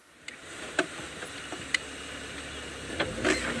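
An open safari game-drive vehicle's engine running as it drives along a dirt track. The sound fades in after a brief silence, with a couple of sharp knocks or rattles about one and two seconds in, and the rumble gets louder near the end.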